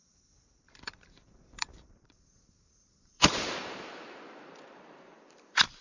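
A single shotgun blast with a long echo that dies away over about two seconds, followed near the end by a sharp click. A few faint clicks and rustles come before the shot.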